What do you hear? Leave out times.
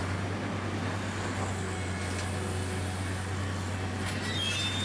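Demolition excavator at work.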